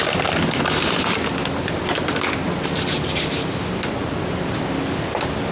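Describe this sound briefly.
Hands rubbing together and handling a crinkly bag.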